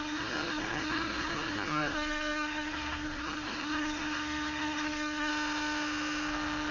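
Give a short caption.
Hawk Sky RC plane's electric motor and propeller giving a steady, unchanging drone, with wind rushing past the onboard camera.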